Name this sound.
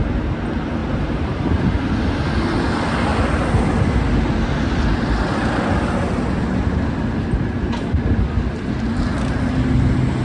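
engine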